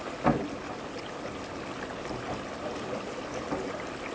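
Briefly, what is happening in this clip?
Shallow stream running steadily over rocks.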